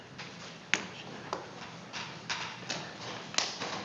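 Scattered light taps and knocks, with faint shuffling, in a wood-floored room: about five short, sharp clicks at irregular intervals, the sharpest about a second in.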